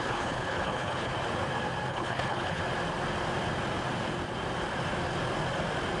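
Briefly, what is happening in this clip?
Class 185 diesel multiple unit, with its Cummins diesel engine, running past along the platform, its engine and wheels on the rails giving a steady rumble under the station roof.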